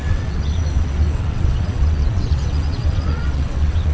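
Outdoor park ambience: a steady low rumble with faint birds chirping now and then.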